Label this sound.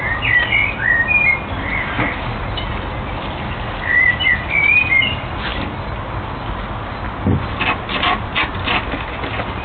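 songbird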